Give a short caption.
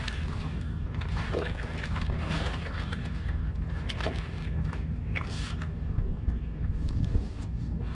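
A small snook on a spinning rod splashing at the water's surface as it is reeled in to a kayak.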